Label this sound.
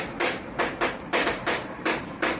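chalk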